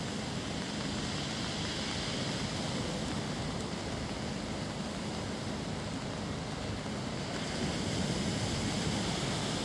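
Storm surf breaking and washing along a concrete seawall: a steady rush of water that swells somewhat louder about seven and a half seconds in.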